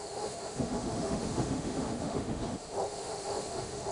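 Steam train sounds: a steady hiss of steam over the rumble of a train running on rails.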